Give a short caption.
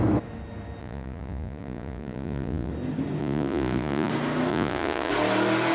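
Ford Coyote 5.0 L DOHC V8 with Borla individual-throttle stack injection in a full-throttle pull on an engine dyno, its pitch and loudness rising steadily as it revs up through the range.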